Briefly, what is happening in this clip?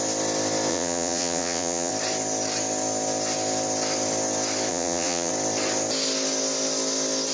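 Drywall texture hopper gun spraying on compressed air: a steady high hiss over a steady motor hum.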